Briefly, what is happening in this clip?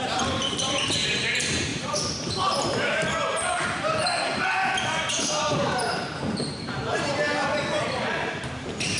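Basketball game sounds in a large gym: a basketball bouncing on the hardwood court amid indistinct calls and chatter from players and onlookers, echoing in the hall.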